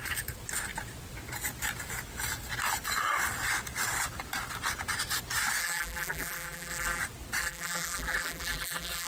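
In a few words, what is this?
tapping on box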